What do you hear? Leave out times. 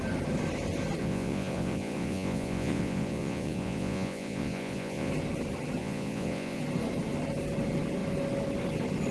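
MTR Kwun Tong Line electric train at the platform, a steady rumble and hum with one held tone from its running equipment.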